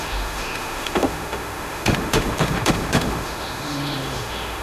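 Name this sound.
birds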